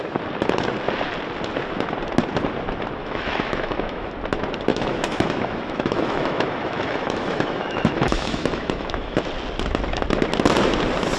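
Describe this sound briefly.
Fireworks and firecrackers going off across a city: a continuous barrage of bangs and crackling.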